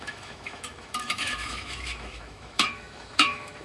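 Spoon stirring vegetables shallow-frying in oil in a handi, scraping against the pot, with a faint sizzle. Three ringing knocks of the spoon on the pot come in the second half.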